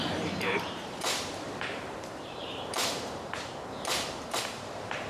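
Compound bow shots: sharp cracks of the bowstring being released, each followed about half a second later by the smack of the arrow hitting a foam 3D deer target, several times over.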